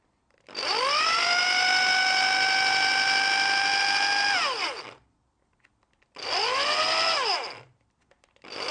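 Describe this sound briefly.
A corded Black & Decker drill spins a CNC machine's ball screw through a coupling, driving the X-axis carriage.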